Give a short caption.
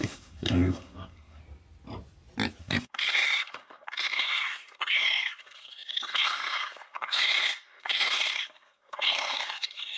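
Pot-bellied pig grunting in a string of short, low grunts.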